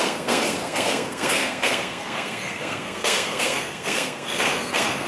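Train running across a riveted steel truss bridge, heard from an open carriage window: a loud steady clatter and rumble broken by irregular thuds.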